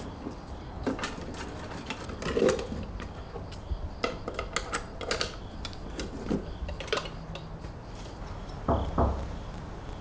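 Scattered clicks and knocks of small objects being handled, including a small wooden box being opened on a table. The sharpest click comes about two and a half seconds in, and two dull thumps come near the end. Crickets chirp faintly throughout.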